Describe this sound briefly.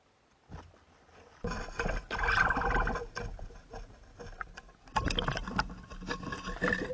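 Underwater camera being moved through the water.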